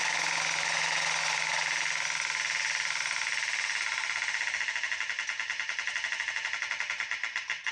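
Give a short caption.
Paya clockwork tin toy motorcycle: its spring motor is wound in a series of short ratcheting bursts.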